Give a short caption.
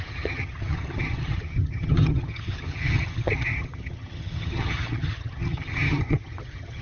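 Small waves lapping and slapping against a jet ski's hull, with wind buffeting the microphone and a few sharp knocks.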